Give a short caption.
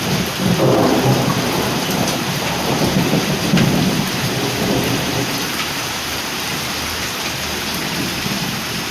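Steady rain falling with a continuous hiss.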